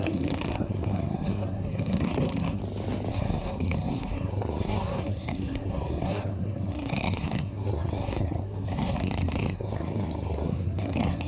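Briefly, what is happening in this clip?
Domestic cat purring softly and steadily.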